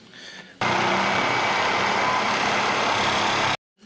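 Power tool cutting a groove into the worn steel-backed bushing inside a C4 transmission's tail shaft extension housing: a loud, steady grinding noise that starts about a second in and cuts off abruptly just before the end.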